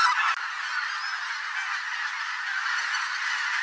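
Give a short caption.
A huge mixed flock of wild geese (greater white-fronted, bean, barnacle and pink-footed geese) honking in a dense, continuous chorus of overlapping calls.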